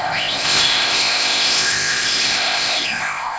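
Sliding compound miter saw: the motor starts with a rising whine, the blade cuts through plastic electrical conduit, and then the trigger is released and the motor winds down with a falling whine near the end.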